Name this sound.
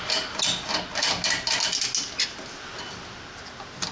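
compressed air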